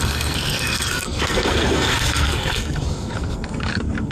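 Wind rumbling on the microphone, with scattered clicks from a spinning reel as a hooked fish is fought and reeled in.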